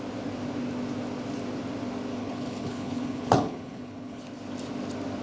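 Steady hum of kitchen ventilation, with one sharp knock on the cutting board about three and a half seconds in while raw meat is trimmed with a knife.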